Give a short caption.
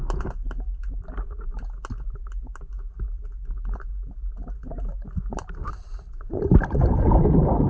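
Underwater sound picked up through a waterproof camera housing: steady fine clicking and crackling.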